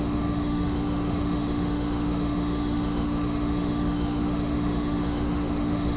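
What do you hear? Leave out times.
Outdoor unit of a 2002 Goodman CPLJ 5-ton heat pump running steadily, with its compressor humming and its condenser fan turning.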